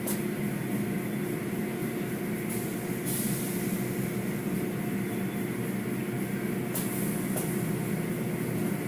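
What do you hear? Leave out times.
Automatic tunnel car wash running with a steady machine hum as foam pours and cloth curtain strips sweep over a car. A few sharp clicks are scattered through it.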